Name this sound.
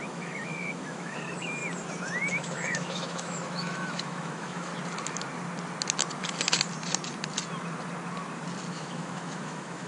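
birds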